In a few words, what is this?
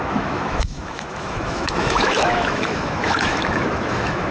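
river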